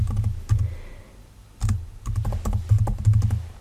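Typing on a computer keyboard: a quick run of key clicks, a short pause a little before the middle, then more keystrokes.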